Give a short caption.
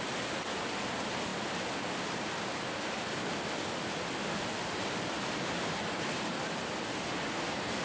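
Whitewater rapids rushing: a loud, unbroken noise of fast water.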